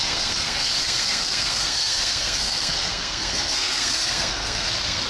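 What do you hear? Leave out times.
Freight train of container wagons rolling past.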